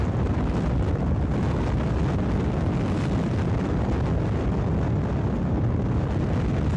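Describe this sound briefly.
Strong mountain wind blasting across the microphone: a loud, steady roar of wind noise with no let-up.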